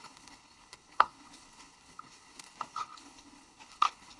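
Kitchen knife slicing through a hard-boiled egg, the blade tapping the wooden cutting board in a few faint, sharp clicks: once about a second in, twice near three seconds, once near the end.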